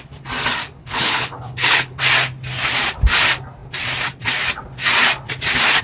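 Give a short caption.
Wooden screed board being sawed back and forth across the forms to strike off wet concrete.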